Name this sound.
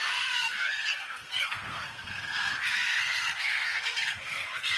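birds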